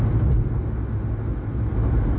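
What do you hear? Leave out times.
Steady low rumble of road and engine noise inside a moving car's cabin.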